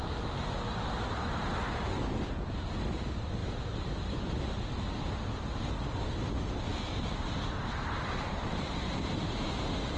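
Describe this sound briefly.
Steady rumble of road and wind noise from a car driving, swelling briefly a few times.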